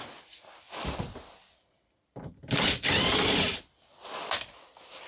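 Cordless drill-driver with a T27 Torx bit spinning out an engine undertray screw: one loud burst just under a second long about two and a half seconds in, with light handling knocks before it and a sharp click a second after.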